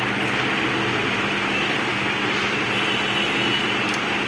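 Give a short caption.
Steady mechanical hum with an even rush of air, and a few light clicks from circuit-board and probe handling.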